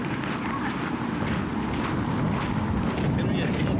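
Wind blowing on the microphone, with faint voices of people talking as they walk closer near the end.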